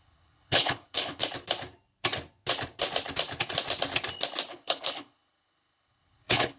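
Typebars striking the platen on a 1966 Singer Professional T-62 manual typewriter, a rebranded Royal Safari. The keystrokes start about half a second in and come in a quick run for several seconds. After a pause of about a second, there are two more strikes near the end.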